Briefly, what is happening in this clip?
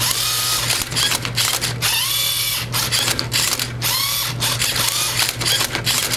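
Lego Mindstorms EV3 MindCuber robot solving a Rubik's Cube.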